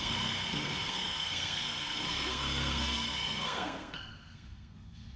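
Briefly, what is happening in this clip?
Electric scooter's front hub motor spinning the lifted front wheel with a steady whine.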